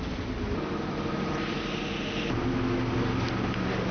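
Bus engine running with a steady low hum and road noise, its note shifting a couple of times.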